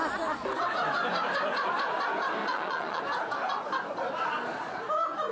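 Audience laughter: many people chuckling and laughing together at once, easing off slightly as it goes on.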